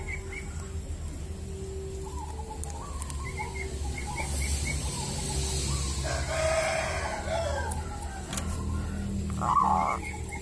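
A rooster crows once in the background about six seconds in, over faint chirping of small birds. A brief, louder sound comes about nine and a half seconds in.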